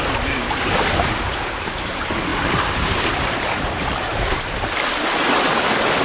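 Wind buffeting the microphone over water rushing and splashing past the hulls of a Windrider 17 trimaran under sail, with a steady low rumble.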